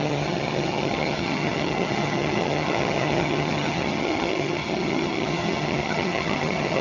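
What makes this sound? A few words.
freight train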